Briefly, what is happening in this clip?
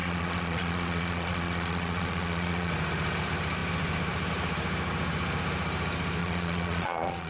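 Wood-Mizer LT15 portable sawmill's engine idling steadily between cuts.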